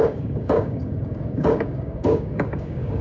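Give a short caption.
Heavy cleaver chopping tuna on a thick wooden block: a run of sharp, irregularly spaced knocks. A steady low rumble runs underneath.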